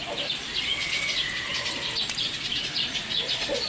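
Small birds chirping over and over against a steady background hiss, with a single sharp click about two seconds in.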